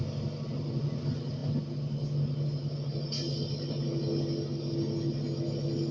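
Truck engine droning steadily at cruising speed, heard from inside the cab, with a short hiss about three and a half seconds in.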